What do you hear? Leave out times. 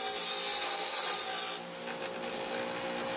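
Small bench grinder's abrasive wheel grinding the steel of a sawmill bandsaw blade to sharpen it: a harsh, steady grinding hiss over the motor's hum.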